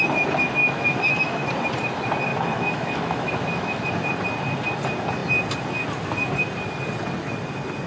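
Miniature railway passenger coaches rolling past: a steady rumble of wheels on the track with a thin, steady high wheel squeal and occasional light clicks, fading slowly as the train draws away.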